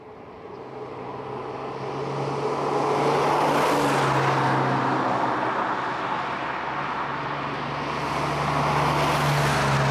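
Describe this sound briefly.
A string of cars driving past one after another, each engine note swelling and fading as it goes by, with a steady engine note underneath.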